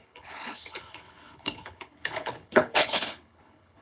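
Makeup containers and tools being handled on a tabletop: a run of sharp clicks and clatter from small hard cases being set down and picked up, loudest in a quick cluster about three seconds in.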